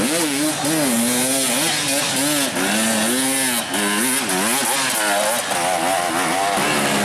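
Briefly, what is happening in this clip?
Several enduro dirt bike engines revving, their notes rising and falling unevenly and overlapping.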